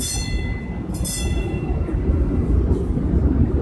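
Vintage electric streetcar rolling past with a steady low rumble. Its steel wheels give two short high-pitched squeals, one right at the start and one just over a second in.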